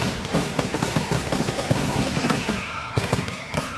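Fireworks display: a dense run of sharp shell bursts and bangs, one after another, with whistling effects gliding up and down in pitch in the second half.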